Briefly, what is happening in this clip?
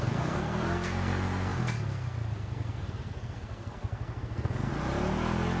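Small motorbike engine running under way, with steady wind and road noise.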